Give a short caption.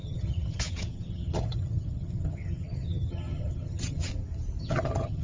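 Long beans being chopped on a boti blade, a crisp snap with each cut at an irregular pace, about eight cuts. A steady high-pitched whine runs behind, with a few faint bird chirps.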